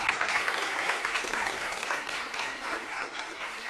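Audience applauding: dense clapping from many hands, loudest at first and easing off slowly toward the end.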